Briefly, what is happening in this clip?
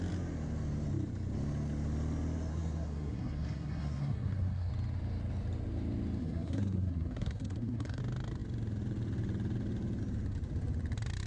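An ATV's engine running under load on a rough sandy trail, its pitch rising and falling again and again as the throttle is opened and closed.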